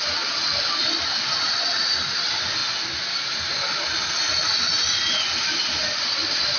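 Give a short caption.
Lego 9V electric freight trains running around their track: a steady whirring hiss with many light, irregular clicks of wheels and cars on the rails.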